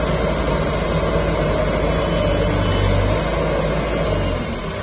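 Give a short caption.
Case 770EX backhoe loader's engine running steadily.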